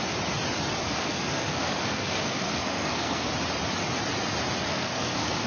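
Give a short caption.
Rushing water of a rocky stream cascading over boulders, a loud, steady rush that does not change.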